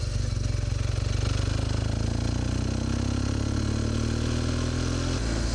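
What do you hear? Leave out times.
BMW GS motorcycle engine running under way.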